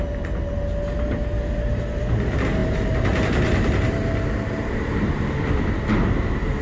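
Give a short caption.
Diesel bus and truck engines running as the vehicles drive across a ferry's steel loading ramp and grated deck, with sharp metal clanks as the wheels cross the plates.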